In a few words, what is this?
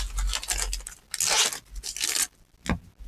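pack wrapper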